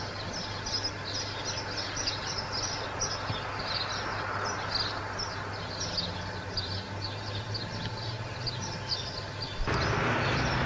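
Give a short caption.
Many small birds chirping continuously over outdoor background noise.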